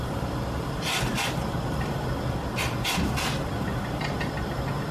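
Hot water bubbling steadily in a stainless steel saucepan, with several short splashes as whole tomatoes are dropped in to blanch, in pairs about a second in, around three seconds in and near the end.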